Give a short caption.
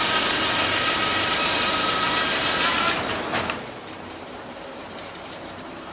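Antique circular sawmill blade cutting lengthwise through a pine log, a loud steady whine over the rush of the cut.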